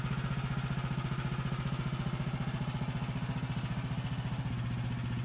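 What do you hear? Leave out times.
Woodland Mills HM130MAX bandsaw mill's gas engine running steadily.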